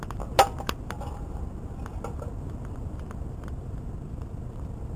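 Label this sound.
pellet hitting can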